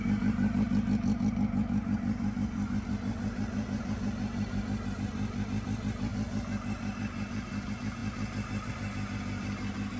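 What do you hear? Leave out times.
A 1996 Honda Hornet 250's water-cooled four-stroke four-cylinder engine, stock exhaust, idling steadily in good running order.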